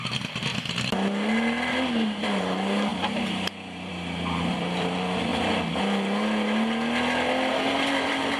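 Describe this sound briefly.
Car engine heard on board during a lap of a race circuit, the revs climbing and dropping again and again through the corners and gear changes.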